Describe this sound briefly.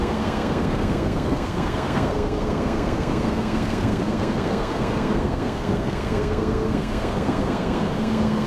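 Kawasaki Z1000SX inline-four engine running at highway speed under heavy wind rush on the bike-mounted microphone.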